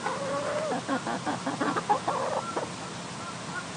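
Ameraucana hen clucking faintly: a run of short calls, with one longer drawn-out call about half a second in.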